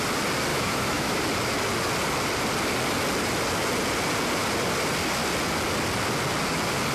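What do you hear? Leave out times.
Loud, steady wind rushing over the camera's microphone in skydiving freefall.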